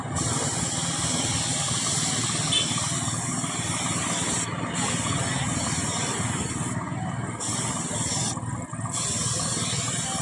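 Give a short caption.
Gravity-feed spray gun hissing as it sprays clear coat onto a car bumper. The hiss stops and restarts several times as the trigger is let off and pulled again, over a steady low rumble.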